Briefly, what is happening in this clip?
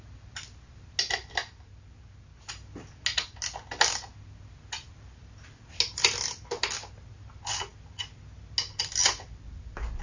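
Irregular clicks and light clinks of R35 GTR ignition coils and their conversion-plate hardware being handled and seated on an RB26 cam cover, with a hex key working a coil bolt.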